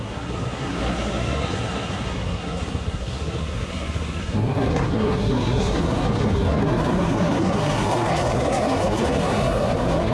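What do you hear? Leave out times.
Vehicle and road noise.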